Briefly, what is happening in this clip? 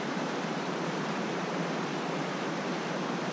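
Loud, steady rushing of whitewater in a rocky mountain stream, where it pours over small cascades.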